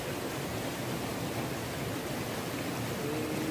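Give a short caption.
Swollen, muddy river water rushing fast over and between rocks in a steady, loud rush.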